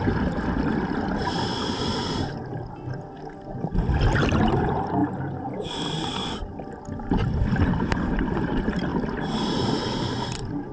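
Scuba diver breathing through a regulator underwater: three hissing draws on the demand valve, each about a second long and about four seconds apart, with rumbling, gurgling exhaust bubbles between them.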